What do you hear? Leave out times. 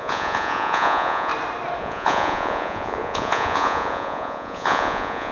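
Badminton rackets hitting shuttlecocks on several courts: sharp hits at irregular intervals, over a background of indistinct voices.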